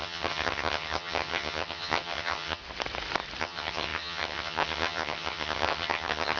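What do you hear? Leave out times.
Steady rain, a dense crackling patter of many small drop hits.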